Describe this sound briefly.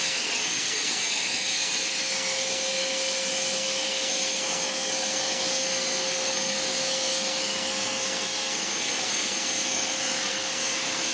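Vacuum cleaner running steadily with a steady whine, its hose nozzle drawn along a tile joint to suck up loosened old grout dust.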